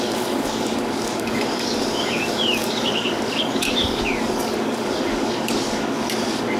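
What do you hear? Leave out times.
Metal spatula scraping and clinking against the plasma-cut steel grate of a small charcoal grill as cooked burger patties are lifted off onto a plate, with scattered sharp clicks over a steady sizzle from the hot grill.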